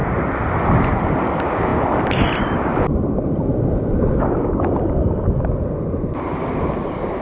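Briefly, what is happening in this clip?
Large whitewater rapids rushing loudly and steadily around a kayak, heard from right on the water.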